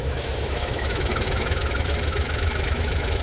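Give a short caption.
MLW S-13u end-cab diesel switcher working steadily as it shoves a cut of freight cars along an industrial spur, its engine a constant low rumble.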